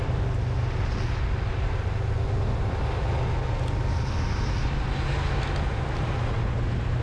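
Steady low rumble of a vehicle driving along, engine and road noise, with wind buffeting the microphone.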